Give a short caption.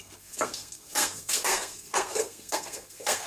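Two beagles being fed: food bowls clatter and knock in irregular bursts as the dogs eat, with soft sniffing between the knocks.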